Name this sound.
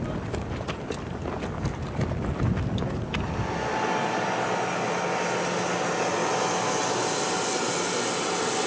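tank engine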